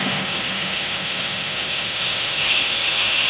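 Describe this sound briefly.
Atlas metal lathe running as an indexable insert tool faces off a cast iron workpiece.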